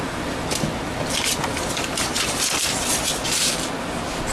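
Hands handling the plastic-framed bug zapper and its loose parts on a table: scattered light clicks and short high rustles, with a slightly longer rustle about three and a half seconds in.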